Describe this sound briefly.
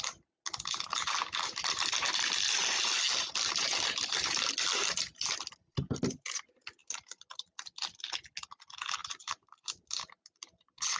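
Foil trading-card pack wrapper crinkling and tearing as it is pried open at the top and peeled around, an irregular crackly rustle broken by several short pauses.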